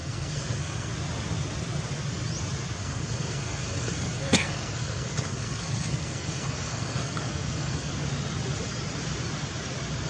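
Steady outdoor background noise, with one sharp click about four seconds in.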